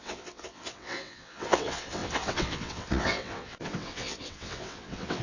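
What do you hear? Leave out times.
Irregular clicks, taps and scrapes of a dog and a person scrambling over sandstone rock: claws and shoes scraping and knocking on the stone, with clothing rustle.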